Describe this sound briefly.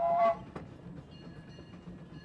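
Steam locomotive's chime whistle, heard from the cab, sounding a chord in two long blasts, a short one and a long one, the standard grade-crossing signal.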